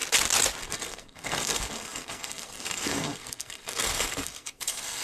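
Clear plastic poly bag crinkling in irregular bursts as it is handled and pulled open around a folded polo shirt, loudest about a third of a second in and again about four seconds in.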